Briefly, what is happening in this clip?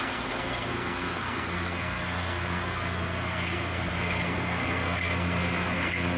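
Steady low mechanical hum of a running motor or engine, holding one even pitch throughout.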